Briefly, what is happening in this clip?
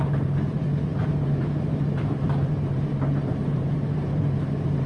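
Indesit IDC8T3 condenser tumble dryer running mid-cycle: a steady motor hum with the drum turning. Irregular light clicks and taps come through as the load tumbles.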